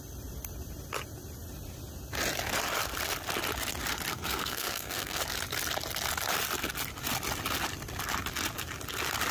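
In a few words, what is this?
noodle packet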